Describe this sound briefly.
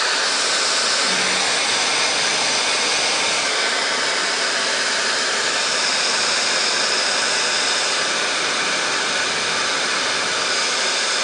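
UKLISS 7-in-1 hair dryer styling tool blowing, a loud, steady rush of air with a faint high whine.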